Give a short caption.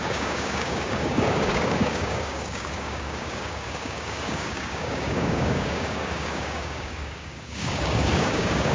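Sea surf washing onto a beach.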